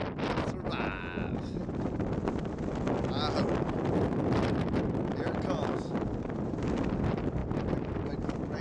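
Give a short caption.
Strong wind buffeting the microphone, a steady low rumble.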